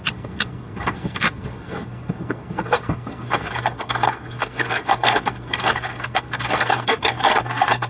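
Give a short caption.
Small brass gears and metal parts handled and set down on a wooden desk while an aluminium gear plate is taken apart.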